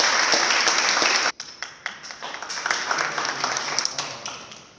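Audience applauding. The clapping is loud at first, breaks off abruptly about one and a half seconds in, then goes on more thinly and dies away near the end.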